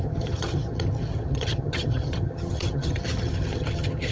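Paper being handled close up: journaling cards slid back under a paper clip and a journal page turned, soft rustles and taps with one sharp click about two and a half seconds in.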